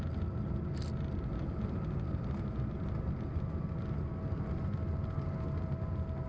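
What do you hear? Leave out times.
Cabin noise of a Boeing 777-200 airliner decelerating on the runway after touchdown: a loud, steady low rumble from the wheels and engines.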